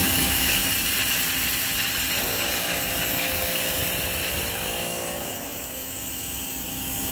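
Thermostatic air vent on a low-pressure steam heater hissing hard as it blows air and steam out of the heater. The hiss weakens over the last few seconds and stops near the end as steam temperature reaches the vent and it closes.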